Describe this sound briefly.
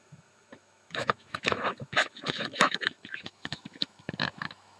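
Handling noise from the recording phone being moved.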